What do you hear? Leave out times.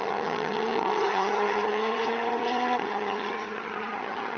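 Ferrari 458/488 Challenge race cars' V8 engines at full throttle on track, the engine note repeatedly climbing through the gears and dropping back at each shift. Several cars are heard at once, their notes overlapping, loud throughout.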